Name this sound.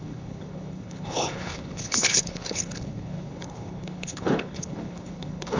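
cooling fan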